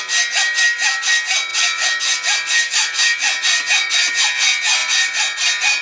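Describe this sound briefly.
Hand hacksaw cutting through metal angle clamped in a vice: fast, even back-and-forth strokes with a steady high metallic ring.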